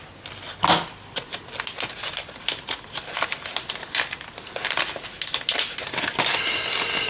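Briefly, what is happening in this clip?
Clear plastic decal-sheet bag crinkling and crackling as it is handled and the sheet is worked out of it, with a few louder sharp snaps.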